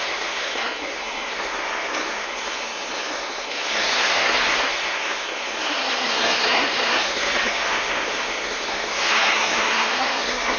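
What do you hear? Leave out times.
Waves washing in.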